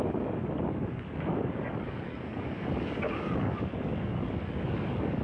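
Steady rushing of a fast, muddy floodwater torrent, with wind buffeting the microphone.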